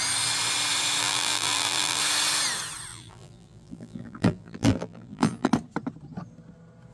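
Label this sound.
rotary tool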